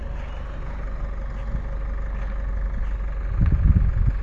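A vehicle engine idling steadily, a low even hum, with a brief louder low rumble about three and a half seconds in.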